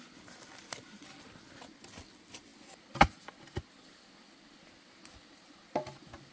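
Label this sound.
bamboo poles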